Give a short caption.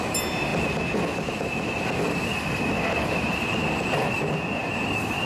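Tokyu Toyoko Line electric commuter train running on the rails, heard from the front of the train: a steady rumble of wheels and running gear.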